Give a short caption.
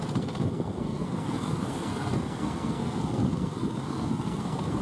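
Large waves breaking and rolling in, with strong sea wind blowing on the microphone: a loud, steady wash of noise.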